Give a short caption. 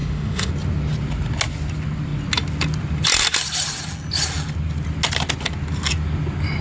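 Cordless power driver with a socket running in short bursts as the chain guide bolts are backed out.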